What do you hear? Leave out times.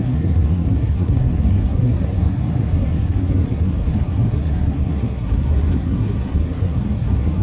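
Steady running rumble of an Alishan Forest Railway train on its narrow-gauge track, heard inside a passenger carriage, with a few faint clicks.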